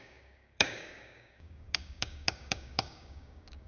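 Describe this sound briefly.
Hammer striking a steel chisel to cut a letter into granite.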